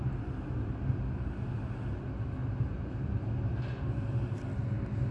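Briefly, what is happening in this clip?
Passenger train coach running along the track, heard from inside the carriage: a steady low rumble with a few faint clicks.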